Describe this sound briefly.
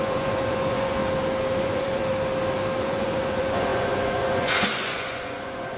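Orbital welding machine running with a steady whine.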